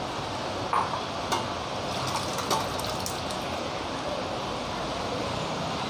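Cooked toor dal poured from a steel pressure cooker into a steel bowl: liquid pouring and splashing, with sharp metal clinks of pot against bowl, the loudest about half a second in and near the end.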